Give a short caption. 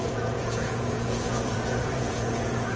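Steady electrical hum of sandwich-shop equipment, such as the refrigerated prep counter.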